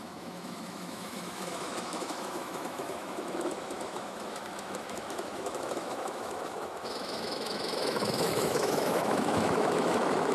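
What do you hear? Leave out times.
A Gauge 1 model train runs past close by, its wheels rattling and clicking along the track.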